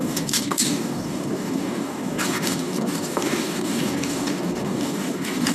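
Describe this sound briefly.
Wax crayon scratching on paper held on a clipboard: a handful of short, sharp strokes scattered through, over a steady low room hum.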